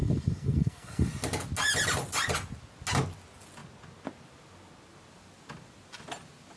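Metal gate bolt and latch hardware being worked on a new timber gate: a squealing, scraping metal sound for about a second and a half, then a sharp click and a few lighter clicks. Wind buffets the microphone with low rumbles near the start.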